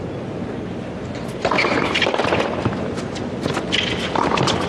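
Tennis rally on a hard court: a low crowd hush, then about one and a half seconds in the first sharp pop of a racquet hitting the ball on the serve, followed by more racquet strikes and ball bounces with short squeaks of tennis shoes on the court.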